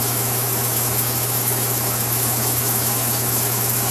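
Steady background hiss with a constant low hum underneath, unchanging throughout.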